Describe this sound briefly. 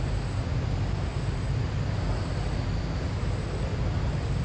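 Steady outdoor ambience: a low rumble under a high, thin buzz of insects that pulses evenly throughout.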